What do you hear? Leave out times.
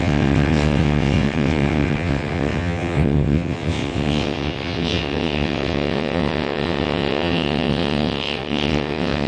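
Empty intermodal container flat wagons of a freight train rolling past close by, with a continuous rumble and clatter of steel wheels on rail.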